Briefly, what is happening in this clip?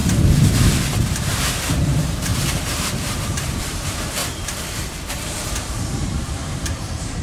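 Steady rush of air from a powder coating feed system's cyclone blowback, with crinkling and crackling of a plastic powder bag being handled and fitted over the powder box.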